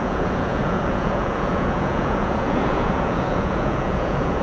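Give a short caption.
Steady, unbroken rumbling noise with no distinct events.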